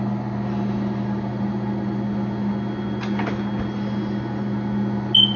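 Steady low machine hum, with one short, high ringing ping near the end that fades within a fraction of a second.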